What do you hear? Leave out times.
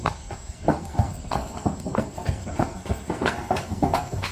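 Several horses walking, their shod hooves clip-clopping in a steady run of knocks.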